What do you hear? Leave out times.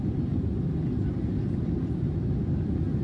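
Steady, deep rumble of engine and airflow noise inside the cabin of an Airbus A321 climbing after takeoff, heard from a window seat over the wing.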